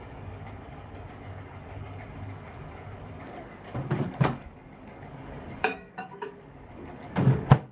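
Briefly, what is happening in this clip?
Kitchen handling noise.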